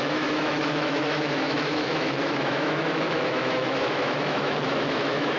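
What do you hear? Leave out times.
A pack of racing ATV engines running together at full race pace, their pitches rising and falling as the riders throttle through the turns, with no break in the sound.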